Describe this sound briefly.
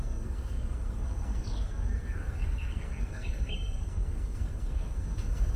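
Forest ambience.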